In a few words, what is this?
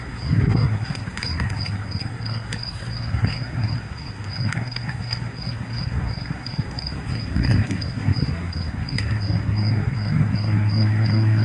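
cricket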